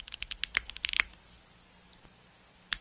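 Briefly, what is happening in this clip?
Fast typing on a Portico mechanical keyboard with lubed and filmed Everglide Water King linear switches, ePBT 9009 keycaps and C3 stabilizers, silicone dampening fitted in the case: a dense, steady run of keystrokes.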